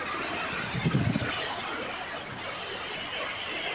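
Steady rushing of a river in flood, water pouring and churning, with a brief low rumble about a second in.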